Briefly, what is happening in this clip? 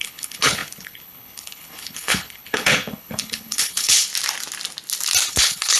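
A small parcel's plastic wrapping and packing tape crinkling and crackling as it is pulled and squeezed by hand, in short irregular bursts with a few sharper cracks.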